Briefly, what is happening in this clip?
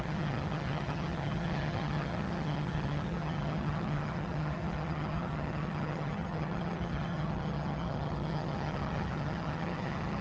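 Steady outdoor night background noise with a low rumble, like distant road traffic.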